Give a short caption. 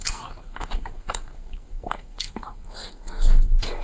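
A person chewing and biting soft chocolate-filled bread, with many short wet mouth clicks and smacks.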